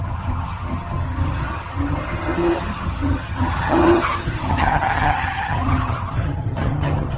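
Drift car's engine revving up and down repeatedly while its tyres squeal and skid through a slide.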